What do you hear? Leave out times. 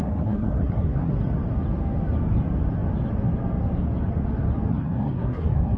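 Steady low background rumble with faint, scattered higher sounds over it and no distinct event.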